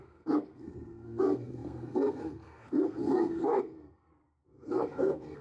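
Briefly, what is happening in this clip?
Pakistani bully dog barking loudly and repeatedly, about twenty sharp barks in quick runs.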